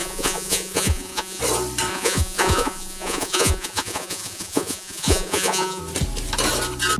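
Metal spatula scraping and clinking against an aluminium pot as onions, chillies and spices are stirred while frying in oil, with a sizzle underneath. The stirring stops abruptly near the end.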